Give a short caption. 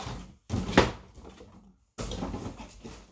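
Cardboard box and plastic packaging of a Funko Pop figure being handled, rustling and clicking irregularly as the figure is taken out.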